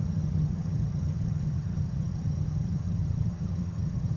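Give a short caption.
Ikarus C42 microlight's engine and propeller droning steadily in cruise flight: a deep, even hum that holds the same pitch throughout.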